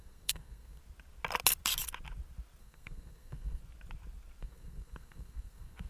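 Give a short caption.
Mountain bike riding over a rough dirt singletrack: a steady low rumble of the bike and camera jolting over the ground.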